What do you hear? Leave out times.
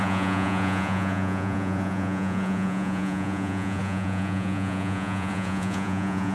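Troy-Bilt riding lawn mower running steadily while mowing tall grass, its engine giving a constant low hum.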